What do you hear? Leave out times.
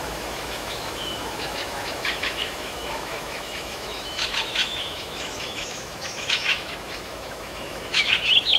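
Wild birds singing: repeated short, high chirping phrases and trills, the loudest two ending in a quick rising trill.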